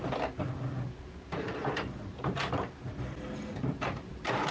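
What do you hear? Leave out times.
HP Smart Tank 675 inkjet printer running a print job.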